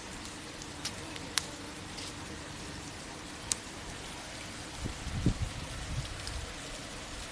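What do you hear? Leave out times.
Swimming-pool water lapping and dripping at the stone edge, a steady watery hiss with a few sharp drip ticks.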